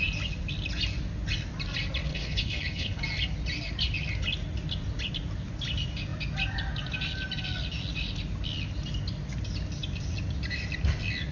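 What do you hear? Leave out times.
Birds chirping and insects calling throughout, with a few sharp taps of a knife on a wooden chopping block.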